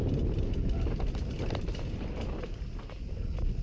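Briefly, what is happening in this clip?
Wind buffeting a helmet-mounted camera and mountain bike tyres rolling over a dirt trail during a fast descent, with short rattles and clicks from the bike over bumps.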